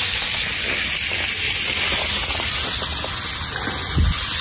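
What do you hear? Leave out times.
Salmon frying in hot oil in a pan on a camp stove: a steady sizzle.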